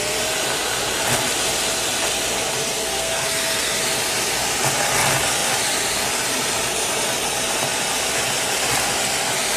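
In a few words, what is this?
vacuum cleaner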